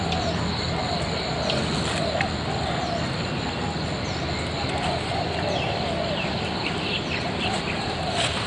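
An animal calling over and over in short, arched notes, about one or two a second, over a steady outdoor background hiss, with a few faint clicks and taps.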